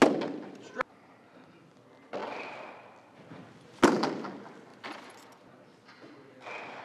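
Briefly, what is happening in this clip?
Baseball pitches smacking into a leather catcher's mitt.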